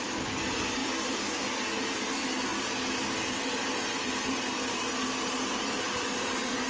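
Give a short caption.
Vapor blasting gun spraying a water-and-abrasive slurry driven by compressed air inside a blast cabinet, stripping corrosion from a vintage motorcycle carburetor's steel parts: a steady loud hiss with a low hum beneath it.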